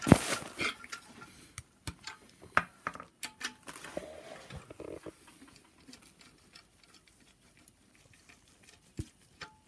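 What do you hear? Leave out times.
Hand tools working bolts into the aluminium timing-chain casing of a BMW N54 engine: scattered small metallic clicks and clinks of a ratchet and bolts.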